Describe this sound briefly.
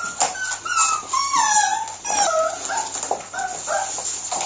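Corgi puppy making high-pitched whining, growly play noises while tugging on a rope toy.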